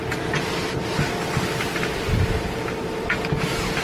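Hand clothes iron sliding over dry cotton muslin on an ironing board: a soft, steady swishing with a few light clicks and a dull bump a little past halfway, over a faint steady hum.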